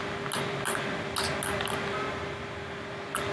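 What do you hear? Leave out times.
Scattered sharp clicks of a computer mouse and keyboard, coming in irregular clusters, over a faint steady hum.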